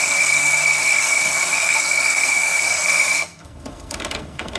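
Electric coffee grinder running steadily with a high whine, grinding a double-shot dose into the portafilter, and cutting off about three and a half seconds in. A few light knocks follow.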